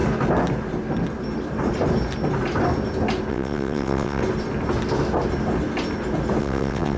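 Suburban train running at speed, heard from inside the carriage: a steady rumble with a low hum, and the wheels clicking sharply over rail joints every second or so.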